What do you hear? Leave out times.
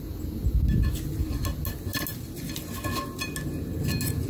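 Light metallic clicks and clinks of steel pliers against a hydraulic cylinder's piston rod while an O-ring is worked onto the rod end.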